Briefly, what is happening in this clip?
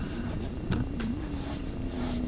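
Graphite lead in a mechanical lead holder scratching across drawing paper in short sketching strokes, with a few light taps.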